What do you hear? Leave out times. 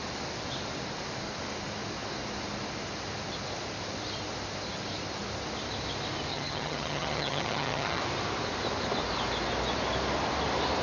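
Steady summer rain shower falling on grass.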